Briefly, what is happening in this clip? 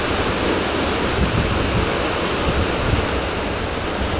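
Steady outdoor wind noise, with irregular low rumbles from wind buffeting the microphone.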